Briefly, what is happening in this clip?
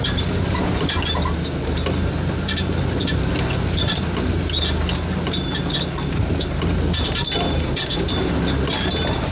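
Solid-axle-swapped Chevy S10 Blazer's engine running steadily, heard through its hood, while the truck works up a rough dirt trail.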